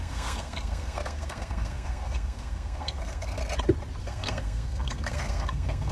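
A person chewing a mouthful of roast beef sandwich with the mouth close to the microphone: faint wet clicks and smacks, with one sharper click about four seconds in.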